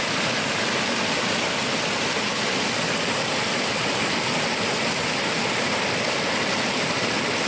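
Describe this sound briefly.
Stream water rushing and splashing over boulders in a small cascade, a steady, unbroken sound.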